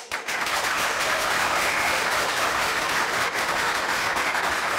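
Audience applauding: many people clapping, breaking out all at once and holding loud and steady.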